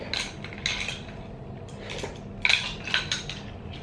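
A spoon scraping and clinking against a small cup, about five short strokes, the loudest a little before the end.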